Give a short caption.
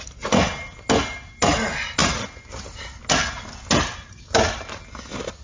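A long-handled tool chopping at the frozen surface of a swimming pool.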